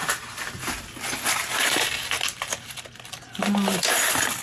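Clear plastic zip-top bags crinkling and small metal charms clicking inside them as they are handled and rummaged through. A brief hummed voice sounds about three and a half seconds in.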